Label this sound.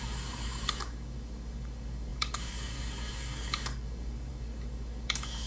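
gear motor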